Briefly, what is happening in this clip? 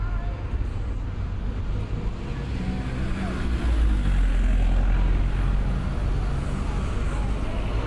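Busy street and outdoor-market ambience.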